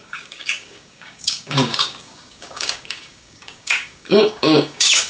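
Mukbang eating sounds: a woman sucking curry sauce off her fingers with wet lip smacks and clicks. Between them come several short hummed 'mm' sounds of enjoyment, the loudest near the end.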